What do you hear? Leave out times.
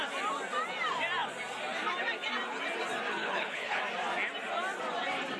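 Crowd chatter in a packed bar: many voices talking over one another without a break.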